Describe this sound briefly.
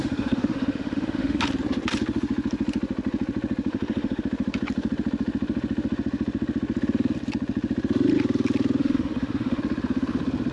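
KTM 500 EXC dirt bike's single-cylinder four-stroke engine running steadily at trail speed on singletrack, the bike making its way on a hot, dragging clutch.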